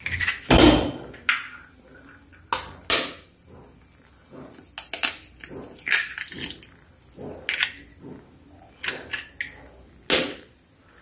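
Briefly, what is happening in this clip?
Hen's eggs being cracked open one after another over a glass bowl: a long series of sharp, irregular taps and cracks of eggshell, some in quick clusters.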